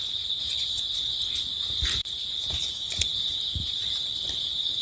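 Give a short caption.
Steady high-pitched drone of insects, crickets or cicadas, in the forest. Occasional rustles and knocks come through it.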